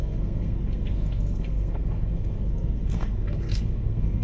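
Close-up chewing of a mouthful of soft pizza sub, with a few faint wet mouth clicks, over a steady low hum.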